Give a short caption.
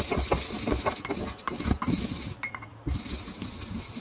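Wooden pestle grinding sesame seeds in a ceramic mortar bowl.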